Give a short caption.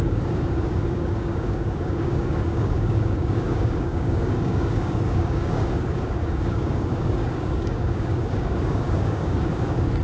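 Steady low rumble of a car's tyres and engine at highway cruising speed, heard from inside the cabin.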